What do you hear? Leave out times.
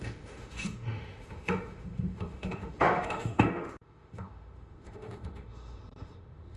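Clinks and scrapes of an old metal shower arm and its escutcheon flange being worked loose and unscrewed from the wall fitting.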